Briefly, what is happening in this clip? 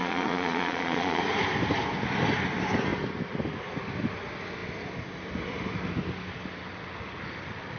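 Helicopter hovering low over the water: a steady rotor drone with a constant high turbine whine.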